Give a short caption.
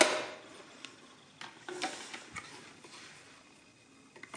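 Casing of an Everest Plurima Manuale adding machine being fitted back on by hand: irregular clicks, knocks and scrapes as the housing parts are seated and clipped in place.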